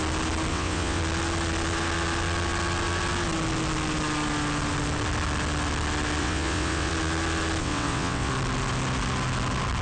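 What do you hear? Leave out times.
Racing motorcycle engine running hard at speed under an onboard camera, with heavy wind rush over the microphone.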